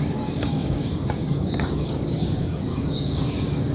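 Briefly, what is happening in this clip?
Small birds chirping over and over, many short high calls overlapping, over a steady low background hum.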